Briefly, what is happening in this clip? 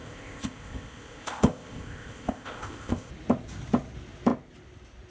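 Large curved cleaver chopping a seer fish into pieces on a wooden block.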